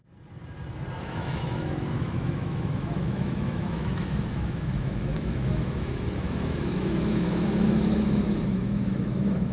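Motorcycle and car engines running in slow traffic inside an arched gateway passage: a steady low rumble that fades in over the first second.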